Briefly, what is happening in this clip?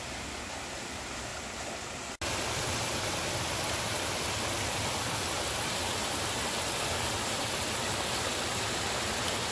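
Water of a small rocky stream splashing down a little waterfall.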